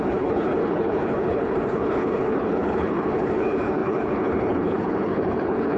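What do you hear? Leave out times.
RC model excavator running steadily, a constant machine drone while it swings and works its boom and arm.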